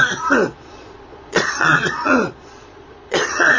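A man coughing in three bouts, each under a second and about two seconds apart, after inhaling a big dab.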